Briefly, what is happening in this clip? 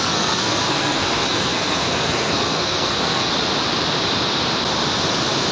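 Waterfall in spate, its muddy, foaming torrent rushing with a loud, steady roar of water.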